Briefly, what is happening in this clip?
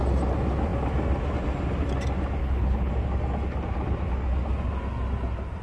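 Diesel engines of heavy earthmoving machines running, a loud deep rumble, with the engine pitch rising and falling at times.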